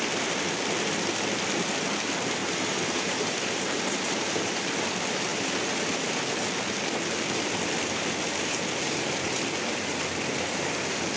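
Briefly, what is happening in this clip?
Heavy rain falling steadily, an even rushing hiss that does not let up.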